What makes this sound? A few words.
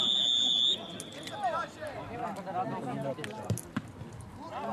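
referee whistle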